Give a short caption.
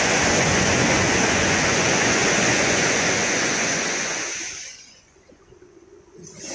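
Sea waves breaking and washing up a gravel shore.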